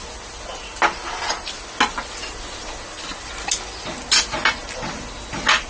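Spoons and forks clinking against ceramic bowls during a meal: about six sharp, irregular clicks spread over a few seconds.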